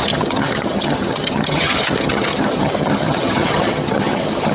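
Handling noise of defibrillator pads being peeled and pressed onto a CPR training manikin's chest: crinkling of the pad backing and rustling of clothing, with scattered light clicks and taps.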